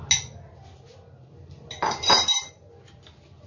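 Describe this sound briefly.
Clinks and scrapes of a utensil against a glass bowl and a stainless-steel mixer-grinder jar as boneless chicken pieces are moved into the jar.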